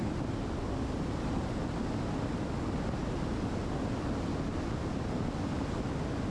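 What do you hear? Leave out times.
Steady, unbroken low drone of a Diamond DA62's twin turbo-diesel engines and propellers, heard from inside the cabin in flight.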